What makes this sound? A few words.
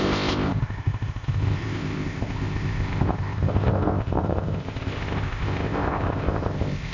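motorcycle engine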